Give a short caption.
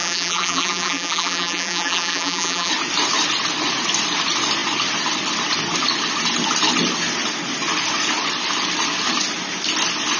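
Thin stream of tap water running steadily into a stainless steel sink, splashing on the metal basin.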